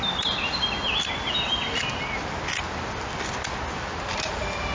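Ceramic knife blade carving a wooden stick in six short strokes, a little under a second apart. Each stroke gives a sharp scrape-click. Bird chirps are heard during the first two seconds.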